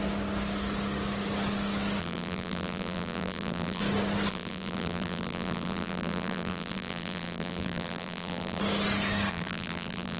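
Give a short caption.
High-pressure cold-water gun spraying a steady hissing jet, with the washer's 48-volt pump running underneath as a steady hum.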